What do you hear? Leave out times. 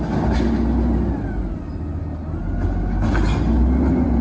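Diesel engine of a 2007 American LaFrance Condor garbage truck running.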